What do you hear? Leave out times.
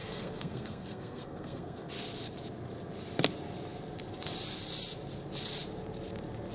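Car driving slowly, heard from inside the cabin: a steady engine and road hum.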